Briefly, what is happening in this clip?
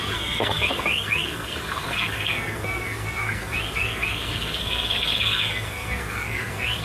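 Woodland kingfisher calls.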